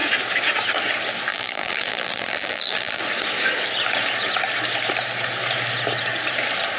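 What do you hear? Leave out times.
Small long-haired dog panting and sniffing in grass.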